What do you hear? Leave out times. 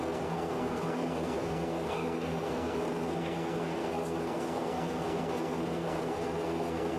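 Aircraft engines running at taxi power, heard from inside the cockpit: a steady drone with several held tones and an even hiss above them.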